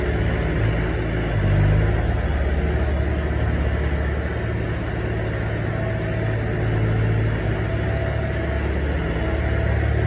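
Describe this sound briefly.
Skid-steer loader's engine running steadily as it works with its pallet forks, the loudness swelling and easing a little as it moves.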